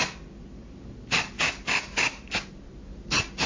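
Aerosol can of Girlz Only Dazzling Volume dry shampoo sprayed in short hissing puffs into the hair roots: two at the start, a run of five about a third of a second apart in the middle, and two more near the end.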